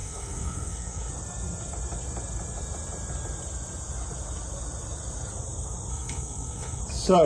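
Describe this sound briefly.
Newly installed electric linear actuator on a garden tractor's disc attachment, test-run.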